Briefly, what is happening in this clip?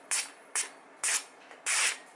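Freshly sharpened kitchen knife slicing through sheets of glossy catalogue paper, a sharpness test.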